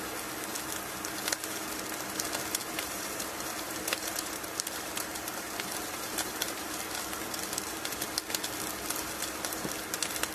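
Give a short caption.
Salmon fillet on aluminium foil sizzling over the heat: a steady hiss with frequent small crackles and pops, over a steady low hum.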